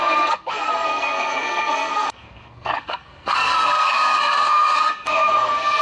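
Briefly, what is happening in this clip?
Narrow belt sander (belt file) grinding through sheet steel, a steady whine that sags a little in pitch as the belt bites. It stops and restarts several times.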